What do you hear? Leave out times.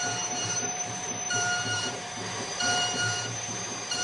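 CNC router spindle whining steadily as its bit carves a relief pattern into an MDF panel, with a rushing cutting noise underneath.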